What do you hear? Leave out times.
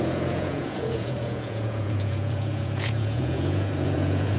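Linde forklift's engine running as the forklift is driven about.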